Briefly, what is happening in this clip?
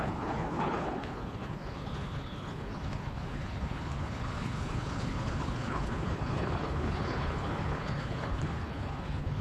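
City street traffic: motor vehicles running past with a steady low engine hum, and people's voices mixed in.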